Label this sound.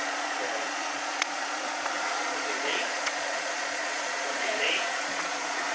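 hair dryer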